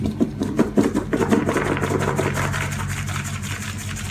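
A fine-mesh metal sieve shaken quickly by hand, a fast, even rattle as powder sifts off the candy cream centres inside it.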